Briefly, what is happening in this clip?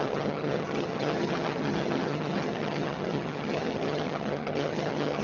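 Many fireworks and firecrackers going off at once over a city, heard as a dense, unbroken crackle of countless bangs with no pause.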